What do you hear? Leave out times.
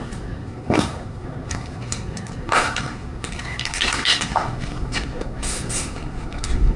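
Aerosol spray paint can spraying in many short hisses, a light coat going on.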